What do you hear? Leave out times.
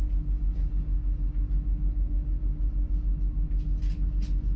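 Cabin sound of a Class 800 Hitachi AT300 train rolling into a station: a steady low rumble with a constant hum, and a few sharp clicks along the way.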